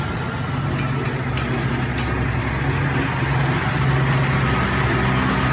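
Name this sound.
machine hum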